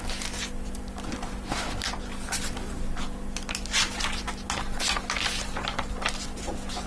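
Paper pages of a book rustling as they are handled and turned, a string of short crisp rustles, over a faint steady electrical hum.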